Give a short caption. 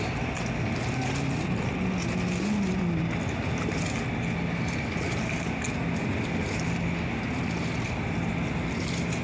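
Steady drone of a boat engine running at an even speed, mixed with wind and water noise.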